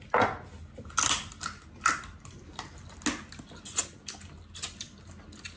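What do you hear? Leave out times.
Close-miked eating sounds of steamed lobster and crab being picked from the shell and chewed: a string of irregular short, sharp clicks and smacks.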